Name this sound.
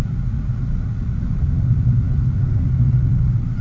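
car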